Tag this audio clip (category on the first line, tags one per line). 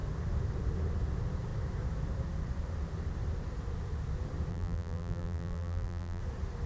Soundscapes > Nature
natural-soundscape
nature
meadow
raspberry-pi
field-recording
soundscape
phenological-recording
alice-holt-forest